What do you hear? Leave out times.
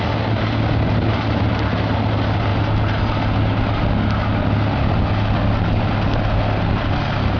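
Vermeer HG525TX horizontal grinder running under load, its diesel engine and grinding drum making a loud, steady drone with a constant low hum as pine branches are fed in and shredded.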